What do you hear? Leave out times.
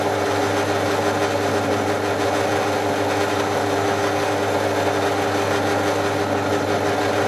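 Drill press motor running steadily while its twist bit cuts into a metal block clamped in a vise, with a constant hum under a harsh cutting hiss.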